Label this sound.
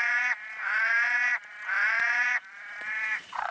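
frog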